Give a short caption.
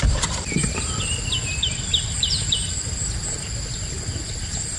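Wooden pole knocking down soil as earth is tamped around a freshly set wooden hut post.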